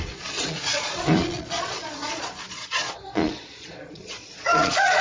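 Wire whisk stirring milk, flour and sugar slowly in a nonstick pan to keep lumps from forming: soft, irregular scraping and swishing with a few light clicks. Near the end a rooster starts crowing, louder than the whisking.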